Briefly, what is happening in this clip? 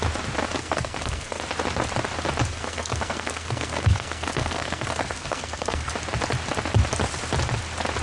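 Steady rain.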